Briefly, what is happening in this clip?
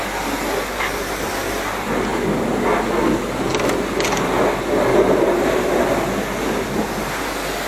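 Self-service car-wash pressure-washer lance spraying water onto a bicycle.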